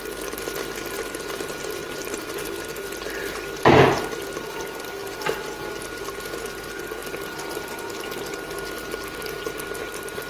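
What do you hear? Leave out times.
Mooli gosht frying in a pot with a faint, steady sizzle.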